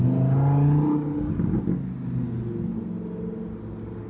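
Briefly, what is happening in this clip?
Supercar engines accelerating over a steady low traffic drone.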